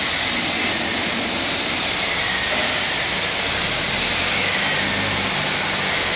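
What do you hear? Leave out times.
Steady mechanical noise from a workshop as an overhead electric chain hoist lifts a wrapped bundled load.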